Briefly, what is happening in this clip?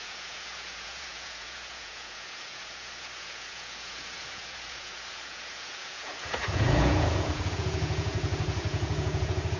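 Steady hiss.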